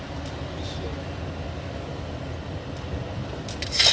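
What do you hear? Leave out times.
Steady low rumble of engine and road noise heard from inside a moving vehicle's cab.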